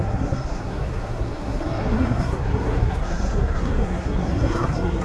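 Steady wind rushing over the microphone of a camera carried on a moving e-bike, a continuous low noise with no break.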